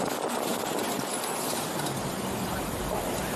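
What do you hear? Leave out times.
Street noise heard from a moving bicycle.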